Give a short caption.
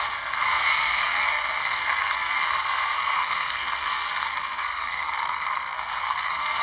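Enduro race cars running laps, heard as a thin, steady wash of engine noise with no bass, through a camcorder's small playback speaker. A few faint engine notes rise and fall as cars go by.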